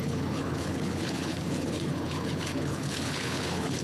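Balls of dry, gritty cement crumbling in the hands, with a steady stream of grains and small crumbs falling onto a floor of loose cement powder.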